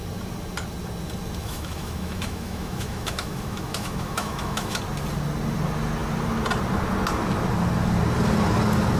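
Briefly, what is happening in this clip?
Small sharp metal clicks and ticks as a Phillips screwdriver turns the screws of an iMac's RAM access door and the door is handled, scattered irregularly over a steady low hum.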